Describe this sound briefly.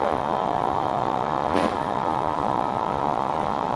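NS Sprinter Lighttrain (SLT) electric multiple unit running along the track, heard from inside the driver's cab.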